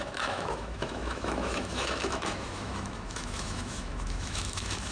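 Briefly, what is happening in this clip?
Cardboard packaging being handled: light taps and scrapes as the box lid is lifted off.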